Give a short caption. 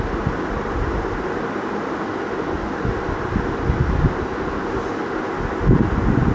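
Low, uneven rumble on the phone's microphone, like air buffeting it, over a steady hiss.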